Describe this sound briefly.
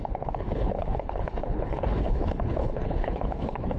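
Wind rushing over the microphone of a chain-drive electric scooter riding downhill at full throttle, with a fast, uneven rattle of sharp clicks from the scooter.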